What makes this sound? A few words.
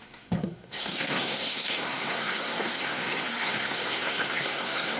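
faucet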